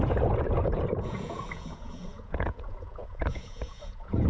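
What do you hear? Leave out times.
Scuba diver breathing through an open-circuit regulator underwater.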